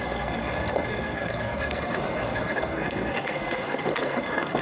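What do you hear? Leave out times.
Hard plastic wheels of a child's battery-powered ride-on toy motorcycle rolling over rough, gritty concrete: a steady rolling rumble with scattered clicks and crunches from grit under the wheels.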